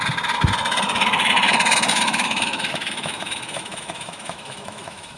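Small live-steam garden-railway locomotive passing close by with a train of hopper wagons: its exhaust hiss swells to a peak about one to two seconds in, then fades as the wagons roll past with a string of light wheel clicks over the track.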